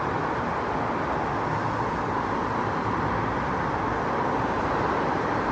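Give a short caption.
City street traffic: a continuous, steady wash of road noise from passing cars and engines.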